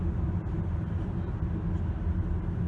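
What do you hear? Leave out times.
Road and engine noise heard inside a car's cabin: a quieter low hum in slow city traffic.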